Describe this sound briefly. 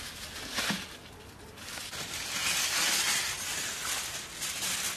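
Hands mixing raw chicken pieces on a wooden board.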